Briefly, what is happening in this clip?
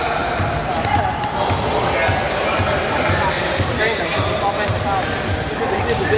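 Basketball bouncing on a hardwood gym floor amid overlapping voices of players and spectators, echoing in a large gym.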